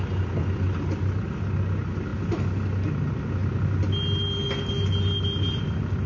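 Engine running steadily with a constant low drone. About halfway through, a high steady beep-like tone sounds for under two seconds.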